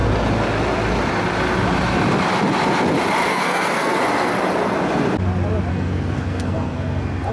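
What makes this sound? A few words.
siren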